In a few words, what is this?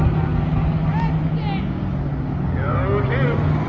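bus engine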